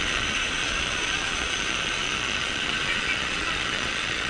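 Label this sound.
river water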